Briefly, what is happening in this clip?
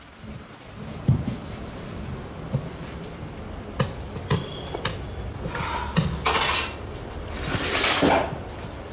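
Metal pots and utensils clattering: scattered sharp clinks and knocks.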